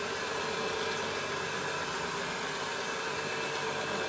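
Counter-rotating brush (CRB) carpet machine running as it is pushed over the carpet, its two opposed brushes agitating pre-spray into the pile: a steady motor hum with a constant whine.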